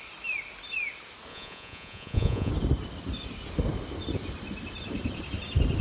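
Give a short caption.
Tropical rainforest ambience: a steady high insect drone with birds calling over it, in repeated runs of four or five quick chirps and a few longer whistles.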